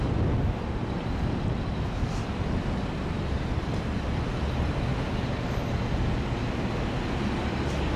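Steady city street traffic noise: cars and other vehicles passing on the road alongside.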